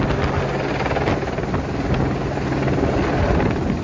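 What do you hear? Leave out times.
Helicopter hovering overhead with an underslung load on a long line.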